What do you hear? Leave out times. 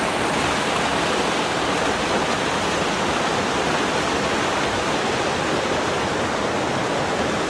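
Small mountain brook cascading over boulders, a steady rush of water.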